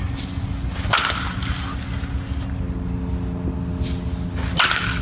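Baseball bat hitting a baseball twice, about three and a half seconds apart, each a sharp crack with a short ring after it.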